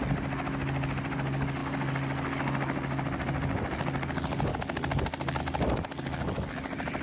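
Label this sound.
sand car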